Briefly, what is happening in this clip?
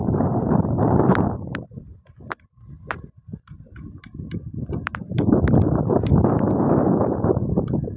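Wind buffeting the microphone in gusts.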